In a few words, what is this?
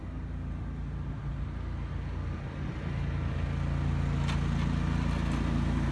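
snowplow engine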